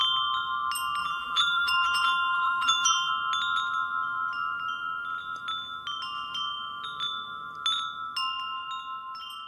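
Wind chimes ringing, struck irregularly many times, each strike's tones held and overlapping, the whole slowly fading out toward the end.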